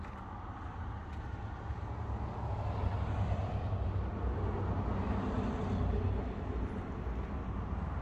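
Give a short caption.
Road traffic passing on a busy road, swelling and fading.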